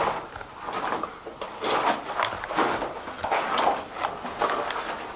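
Scattered short scuffs and clicks, unevenly spaced, several a second, in a rock mine tunnel.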